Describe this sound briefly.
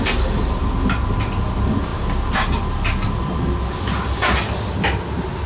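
Small, sharp clicks and taps, about eight and irregularly spaced, as insect pins are handled and pushed into a polystyrene setting board around a beetle's legs.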